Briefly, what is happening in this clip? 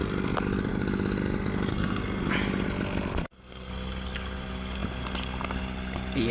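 A small engine running steadily.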